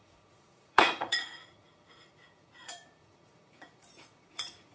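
A ceramic mixing bowl and its spoon clinking as the bowl is set down on the counter. A sharp, ringing clink comes about a second in, then four or so lighter clinks and taps.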